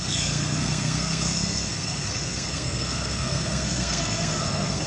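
A steady low engine hum, like a motor vehicle idling, with a faint steady high tone above it.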